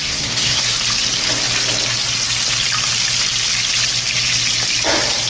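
A whole fish frying in hot oil in a pan: a steady, dense sizzle and crackle of bubbling oil.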